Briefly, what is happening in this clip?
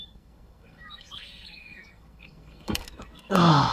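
Small birds chirping and calling on and off.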